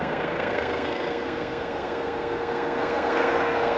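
Low-flying air ambulance helicopter with a ducted fenestron tail rotor flying away after takeoff: steady rotor and turbine noise with a steady whine through it. It dips slightly about one and a half seconds in and grows louder again near the end.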